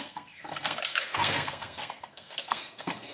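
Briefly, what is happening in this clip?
Knocks and rattles of a TVS XL moped being started.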